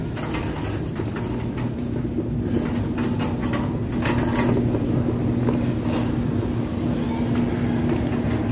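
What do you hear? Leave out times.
Shopping cart being pushed across a hard store floor, its wheels rattling with irregular clicks and knocks over a steady low hum.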